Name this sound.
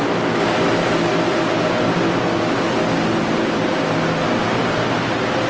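train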